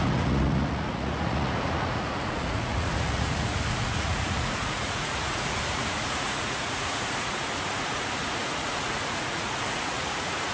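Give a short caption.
Steady rain falling on a dirt yard, puddles and trees: an even hiss.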